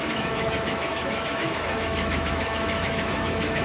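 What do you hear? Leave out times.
Two-shaft scrap shredder with hydraulic drive running empty: a steady machine hum with a constant whine, with no shredding impacts yet.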